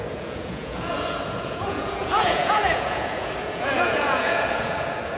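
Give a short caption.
Players and spectators shouting in an echoing indoor sports hall during a futsal match.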